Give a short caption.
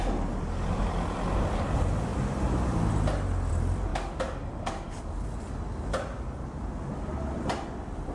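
Street construction site ambience: a steady rumble of engines and traffic.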